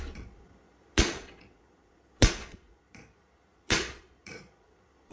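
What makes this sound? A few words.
hammer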